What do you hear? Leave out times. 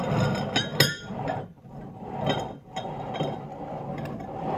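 Half-liter glasses of water being set down on a table one after another, with glass clinks and knocks amid handling noise.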